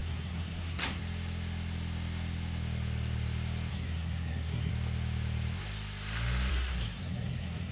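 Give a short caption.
Turbocharged Nissan Micra engine running steadily at idle, heard at the exhaust tailpipe, with a few sharp clicks through it. The owner says failed oil rings on cylinders 1 and 4 have flooded them with oil and fouled the plugs.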